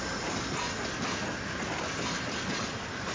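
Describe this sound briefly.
Amtrak Auto Train's GE Genesis P42 diesel locomotive approaching and passing.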